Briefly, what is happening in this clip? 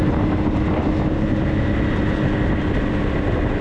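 A 4x4's engine running steadily at near-constant revs, a continuous drone over road or drivetrain rumble, its pitch shifting only slightly.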